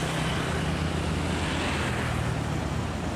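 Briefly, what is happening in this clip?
Diesel trucks driving past at close range with motorcycles and road traffic: engines running over tyre noise.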